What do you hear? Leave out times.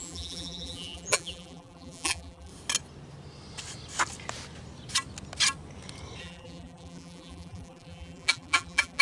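Steel brick trowel clinking and scraping against red brick as mortar is struck off a freshly laid course and the bricks are tapped into line.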